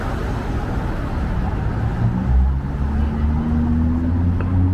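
City street traffic: the noise of passing cars, then from about two seconds in the low, steady hum of a nearby vehicle's engine.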